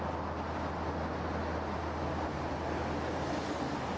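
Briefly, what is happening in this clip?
Steady road traffic noise: a constant low hum under a rushing wash.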